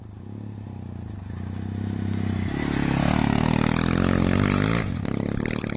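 Adventure motorcycle riding past on a dirt track: the engine grows louder as it approaches, is loudest as it passes about two and a half to four and a half seconds in, then drops a little as it moves away.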